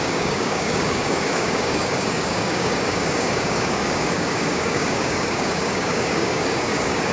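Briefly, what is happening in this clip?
Fast mountain river running over boulders and rapids: a steady, even rush of water.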